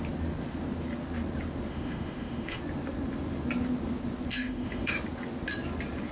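A spoon clinking against a bowl a few times while scooping kimchi stew, in separate light clinks; the last one rings briefly.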